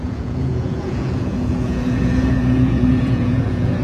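A truck's engine rumbling as it drives along the road close by, growing louder for the first couple of seconds and easing slightly near the end.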